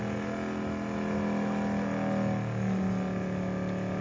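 Car engine held at steady high revs for a burnout, the tyres spinning and smoking, with a slight drop in pitch about halfway through.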